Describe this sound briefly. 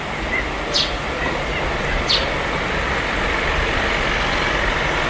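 Outdoor ambience.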